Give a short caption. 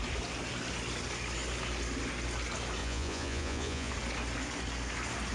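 Steady trickle of running water.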